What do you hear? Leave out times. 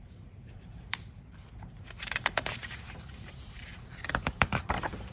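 Pages of a large printed book being turned by hand.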